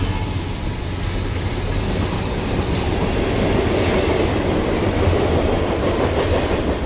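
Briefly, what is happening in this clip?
Diesel freight train approaching and passing.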